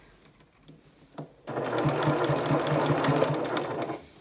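Janome HD9 Professional straight-stitch sewing machine stitching a seam in one burst of about two and a half seconds. It starts about one and a half seconds in and stops shortly before the end.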